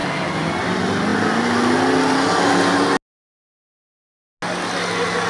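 Demolition derby car engines revving over a loud, noisy background, one engine note climbing in pitch about one and a half seconds in. The sound cuts out completely for about a second and a half just past the middle, then returns with engines running.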